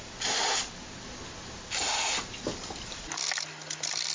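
Two short hissing squirts of contact cleaner from an aerosol can, sprayed onto dirty switch contacts to clean them. Near the end come a few clicks and rustles as the metal chassis is handled.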